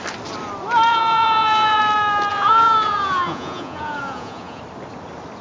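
A high, drawn-out cry, starting about half a second in: one long note that sags slightly in pitch, then a shorter note that rises and falls.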